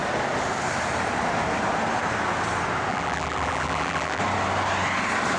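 Steady motor-vehicle noise: an even rush with a low hum beneath it, swelling slightly near the end.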